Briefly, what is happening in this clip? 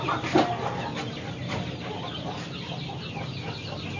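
Chickens clucking in the background, with scattered small clicks of kitchen work.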